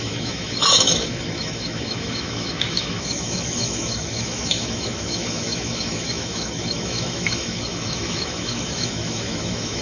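A single sharp crack about half a second in, followed by a few much fainter pops, over a steady quiet outdoor background with a faint high ticking repeating about three times a second.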